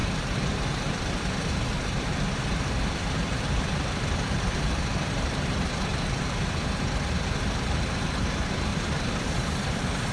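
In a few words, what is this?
car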